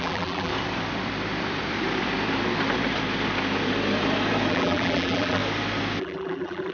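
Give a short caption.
Engine of a machine running steadily with a low hum.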